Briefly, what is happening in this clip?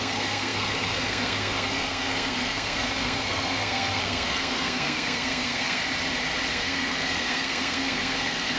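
Vertical band sawmill cutting lengthwise through a log, a steady, unbroken saw noise.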